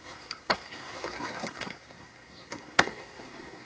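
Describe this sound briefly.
Metal ladle knocking against a large aluminium cooking pot as meat boiling inside is turned over: about ten sharp, irregular clinks and knocks.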